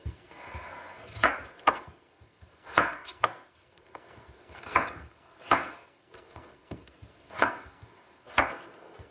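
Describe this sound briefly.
Kitchen knife cutting peeled potatoes into small pieces on a wooden cutting board.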